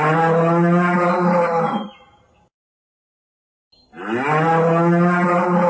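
Two long, steady moos from a bovine, each lasting about two seconds. The second begins about four seconds in.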